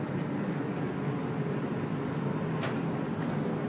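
Sacramento Regional Transit light-rail train arriving at the platform: a steady rumble of wheels and motors, with one short click about three seconds in.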